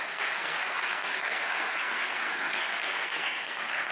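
Audience applauding steadily after a conference talk ends.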